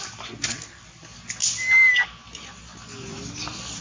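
A short, high, whistle-like animal call about two seconds in, held at one pitch for about half a second, among light clicks and rustles.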